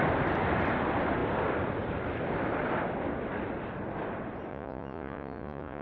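Jet noise of a Dassault Rafale C fighter's twin Snecma M88 turbofans on a low pass, loudest at the start and fading steadily as the jet flies away.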